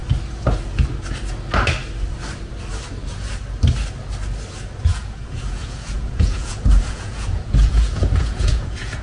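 Kitchen handling sounds: scattered light taps, knocks and rustles at an uneven pace, with a few louder soft thumps.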